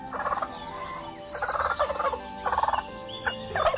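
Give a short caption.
Turkeys gobbling, with repeated rattling bursts from several birds one after another.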